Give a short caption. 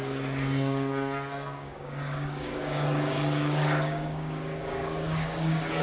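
MXS-RH single-engine propeller aerobatic plane flying aerobatics, its engine and propeller note shifting up and down in pitch as it manoeuvres.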